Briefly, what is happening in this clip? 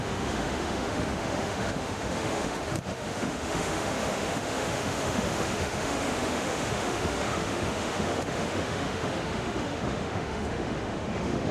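Steady rushing of a whitewater mountain creek tumbling over boulders, mixed with wind buffeting the microphone from the moving open railway car.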